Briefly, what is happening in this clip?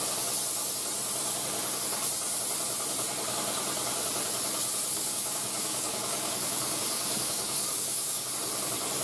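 Binks Model 7 siphon-feed spray gun hissing steadily as it sprays single-stage acrylic urethane paint.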